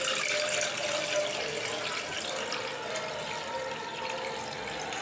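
Water poured in a steady stream from a jug into a metal cooking pot, splashing as the pot fills.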